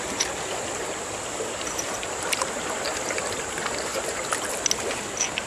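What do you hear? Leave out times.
Muddy, flood-swollen stream flowing with a steady rush, with scattered small clicks and taps from shells and stones being handled.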